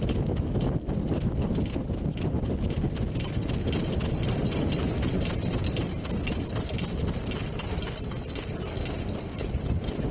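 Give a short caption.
Harness racehorse's hoofbeats and the sulky rolling over a dirt track at racing speed, heard from the sulky, over a steady low rumble of wind and wheels.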